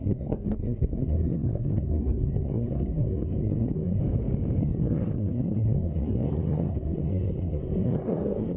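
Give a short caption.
Wind rushing over the microphone of a camera worn by a skier descending fast, mixed with skis sliding over groomed snow.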